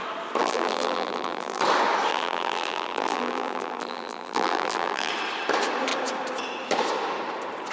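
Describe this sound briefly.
Tennis rally in a large indoor hall.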